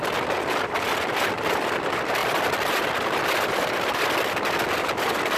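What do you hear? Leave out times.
Diesel railcar running at speed, a steady loud rush of wheel, engine and air noise, with wind buffeting the microphone.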